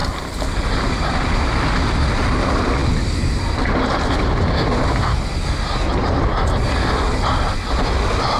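Wind rushing over a helmet-mounted camera's microphone as a mountain bike rolls fast down a dirt trail, with steady low buffeting and tyre noise on the dirt.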